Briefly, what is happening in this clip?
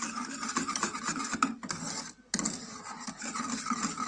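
Wire whisk beating a thick milk cream in a metal saucepan, its wires scraping and clicking rapidly against the pan's sides and bottom without a break.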